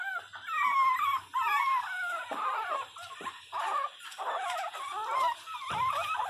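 Pinscher puppy crying: a steady run of short, high, wavering whimpers and whines, one after another.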